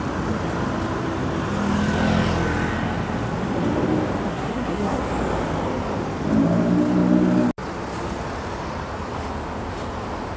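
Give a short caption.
City street traffic: cars and motor scooters running and passing at a busy intersection. It comes as several short clips joined by abrupt cuts.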